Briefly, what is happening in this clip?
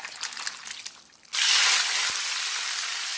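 Spicy broth poured over fish, vegetables and noodles in a steel pot, splashing and crackling.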